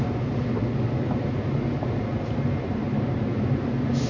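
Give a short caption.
Gravity-feed paint spray gun spraying 2K primer.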